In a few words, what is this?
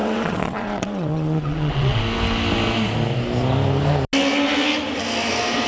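race car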